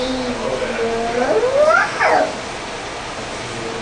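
A toddler's wordless vocalization: a drawn-out whining sound that holds steady for about a second, then slides upward in pitch and breaks off about halfway through.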